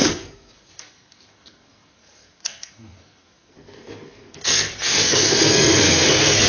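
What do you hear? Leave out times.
Cordless drill boring through the car's bodywork to enlarge the spoiler mounting holes.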